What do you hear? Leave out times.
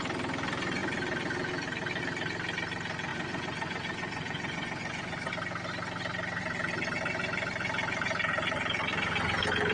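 John Deere 3036 EN compact tractor's three-cylinder diesel engine running steadily at idle.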